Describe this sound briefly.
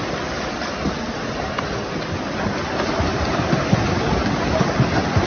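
Splashing of several swimmers racing freestyle in a pool: a steady wash of churning water with irregular slaps from arm strokes and kicks.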